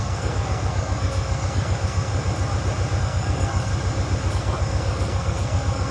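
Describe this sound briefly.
Railway train noise on a station platform: a steady, loud low hum with a rapid, even throb and a few faint high steady tones, unchanging throughout.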